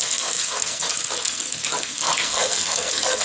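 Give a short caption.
Eggs sizzling in hot oil in a small wok while a metal spatula scrapes, chops and stirs them into a scramble.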